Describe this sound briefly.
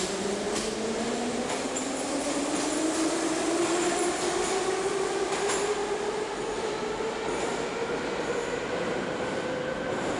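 Moscow Metro train pulling out of the station. Its motors whine steadily higher in pitch as it gathers speed over the running noise of the wheels, with a few sharp clicks.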